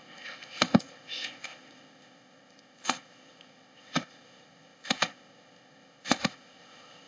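Sharp computer mouse clicks: a pair about a second in, single clicks around three and four seconds, then two quick double-clicks. A faint steady hum runs underneath.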